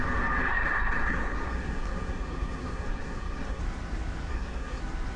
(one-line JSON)
{"title": "Utena, Lithuania, under the bridge, re-visited", "date": "2018-07-17 11:30:00", "description": "so, after 7 years, I try to make some kind of study of the same bridge again. some changes under the bridge - there's new pedestrian trail...I places omni mics and contact mic on bridge construction and the recordin is the mix of there sources", "latitude": "55.50", "longitude": "25.60", "altitude": "103", "timezone": "Europe/Vilnius"}